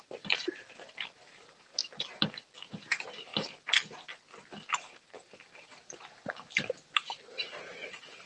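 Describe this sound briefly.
Close-miked chewing of rice and fish curry eaten by hand, with many quick wet clicks and smacks at an irregular pace, and the soft squish of fingers working rice and gravy on a steel plate.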